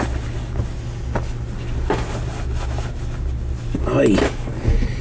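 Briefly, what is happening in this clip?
A quiet room with a steady low hum. Scattered light clicks and knocks.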